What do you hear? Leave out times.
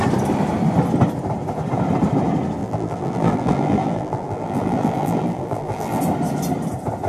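A train running past: a steady rumble of wheels on the rails, with irregular clicks as the wheels cross rail joints.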